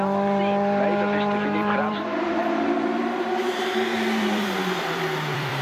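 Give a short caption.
Renault Clio racing cars driving hard up a hillclimb one after another, their engines revving high.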